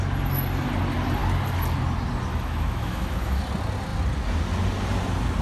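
Tortoiseshell cat purring steadily close to the microphone while being stroked, a low even rumble with brief breaks as it breathes.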